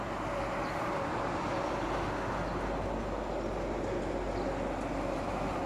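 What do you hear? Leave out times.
Moka Railway Moka-14 diesel railcar approaching along the track, its engine running as a steady noise.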